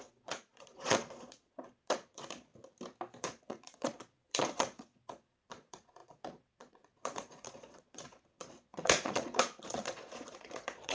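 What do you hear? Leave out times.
Plastic and cardboard doll packaging crinkling and crackling with many irregular clicks as it is handled and pulled apart.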